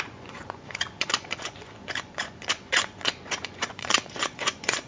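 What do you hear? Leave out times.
Light clicks and ticks from a slotted screwdriver turning a brass jet out of a carburetor body.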